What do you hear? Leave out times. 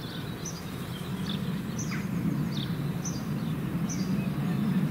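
Small birds chirping repeatedly.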